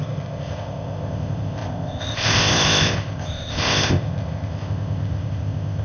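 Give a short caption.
Industrial sewing machine stitching in short runs.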